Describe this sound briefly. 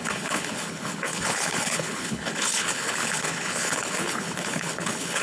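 Newspaper and paper towel rustling and crinkling under a nest of African grey parrot chicks as they are stroked and shift about, with many small, irregular sharp clicks.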